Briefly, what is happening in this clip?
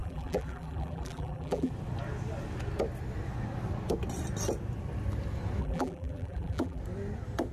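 A large knife chopping through yellowfin tuna and striking a wooden cutting table.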